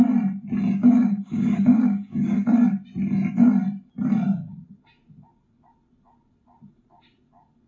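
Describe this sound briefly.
Leopard giving its sawing call.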